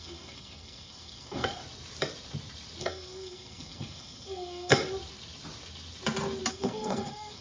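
Butter sizzling steadily in a hot steak pan, with sharp knife clicks and taps on a plate about one and a half, two, two and a half and four and a half seconds in and a quick cluster of them near the end, as garlic is cut.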